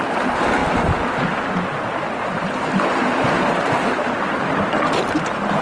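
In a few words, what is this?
waves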